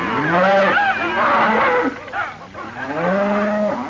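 A herd of cattle lowing and bellowing as it is driven, many overlapping moos that rise in pitch and then hold.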